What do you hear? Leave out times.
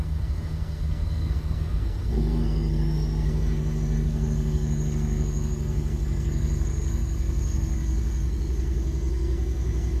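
Kenworth semi's diesel engine heard from inside the cab, pulling a fully loaded trailer.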